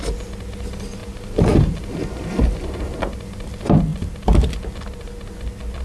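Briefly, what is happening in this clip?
A few knocks and thuds of plastic and metal parts being handled as a dryer motor with its blower fan is worked into its plastic mount.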